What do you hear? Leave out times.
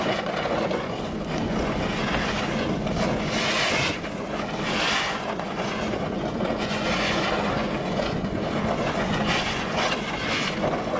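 Mitsubishi L200 pickup driving on a snow-covered road, its engine running under a steady rush of tyre and wind noise.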